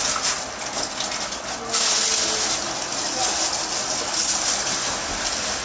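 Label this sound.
packaging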